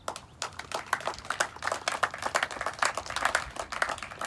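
Audience applauding: a round of many hands clapping that starts just after the beginning and stops near the end.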